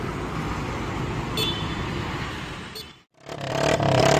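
Steady street traffic noise for about three seconds; then, after a brief cut, a scooter engine running loud through an aftermarket open exhaust (knalpot brong), swelling up within a second and holding loud.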